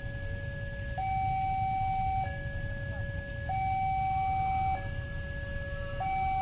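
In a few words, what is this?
crossing siren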